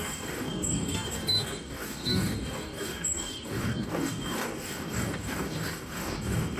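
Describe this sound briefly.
A cow being milked by hand.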